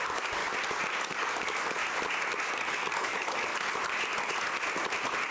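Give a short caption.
A large audience applauding loudly and steadily, starting suddenly and holding without a break.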